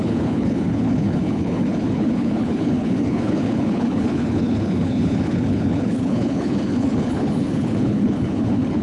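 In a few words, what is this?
freight train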